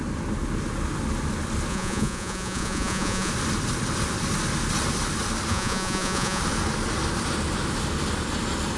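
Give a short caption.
A car's engine running and its tyres rolling on a wet road, heard from inside the cabin while driving slowly; the sound is a steady mix of low hum and road noise.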